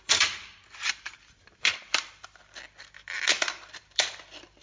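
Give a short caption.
Plastic clicks and clatter of a broadcast CD cart being handled: a disc is pressed onto the cart's hub and the cart is pushed into the slot of a Denon DN-951FA CD cart player. The sound comes in four short bursts of sharp clicks with quieter ticks between them.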